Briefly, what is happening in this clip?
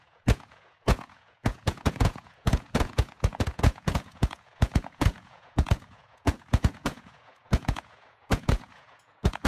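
A line of several AR-15-style rifles firing at once during a shooting drill.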